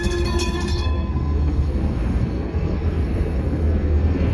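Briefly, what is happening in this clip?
A city bus passes close by and pulls away.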